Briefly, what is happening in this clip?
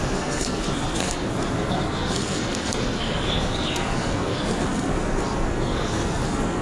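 Forest ambience: a steady background rush with birds chirping now and then, and footsteps on the trail.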